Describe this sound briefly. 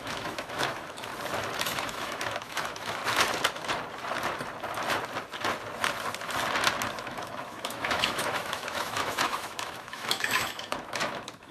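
Sail cloth rustling and crinkling as it is worked down onto a metal mast tube, with scattered clicks and clinks of the sail's fittings against the mast.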